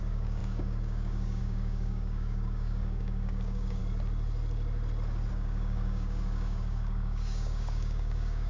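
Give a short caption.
Side-by-side UTV engine idling steadily, with hay rustling and scraping as it is pushed off the bed.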